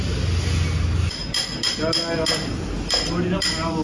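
A hammer striking metal parts of a motorcycle: a run of sharp, ringing metallic blows, about two to three a second, starting about one and a half seconds in.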